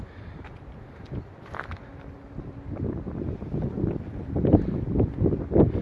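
Outdoor ambience of wind on the microphone and footsteps on a path, growing louder over the last few seconds.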